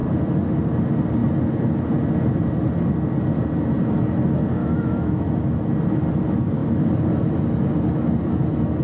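Airbus A319 jet engines and rushing airflow heard inside the cabin while the airliner climbs after takeoff: a steady, even low rumble with no change in pitch or level.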